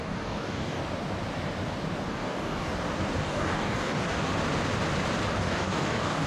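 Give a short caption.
Fast-flowing creek water rushing over rocks.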